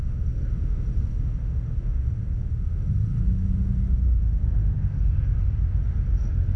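Low, steady rumble of car engines, with one engine's note rising and falling about midway.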